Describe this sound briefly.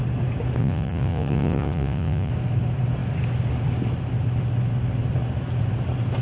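Toyota FJ Cruiser engine running at a low, steady crawl while climbing a rocky trail.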